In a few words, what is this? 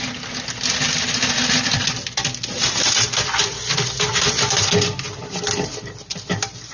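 newspaper rustling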